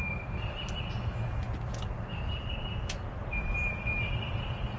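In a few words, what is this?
wire strippers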